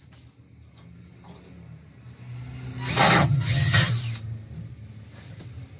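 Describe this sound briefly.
Cordless drill driving a screw into a wooden shelf upright.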